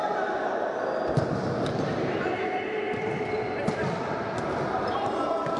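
Futsal game in a sports hall: steady chatter and shouts of spectators and players, with a few sharp knocks of the ball on the hard floor, the first about a second in.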